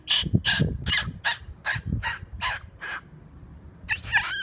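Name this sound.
cockatoo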